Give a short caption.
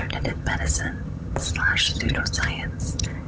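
Close-miked whispering in short phrases, with many sharp mouth clicks.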